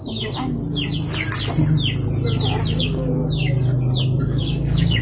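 Chicks peeping over and over, each short peep falling in pitch, about three a second, over a low steady hum that comes in about half a second in and grows louder.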